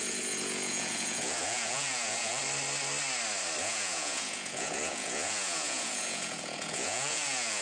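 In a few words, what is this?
chainsaw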